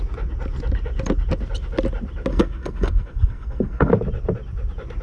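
Small toy poodle panting in quick, irregular breaths, with a louder patch about four seconds in.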